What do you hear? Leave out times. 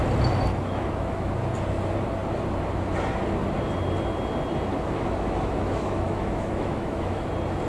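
Depot shunting switcher running steadily as it slowly moves coupled locomotives along a yard track, with a continuous low engine hum and a few light clicks.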